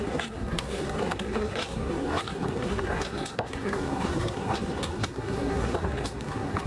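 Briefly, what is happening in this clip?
Hands squeezing and mixing rice with curry gravy on steel plates, and mouths chewing, close to lapel microphones: a dense, continuous run of wet squelching and smacking clicks.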